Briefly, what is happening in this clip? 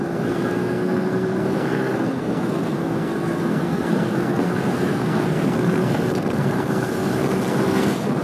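Motorcycle engine pulling away and accelerating through the gears: its pitch climbs.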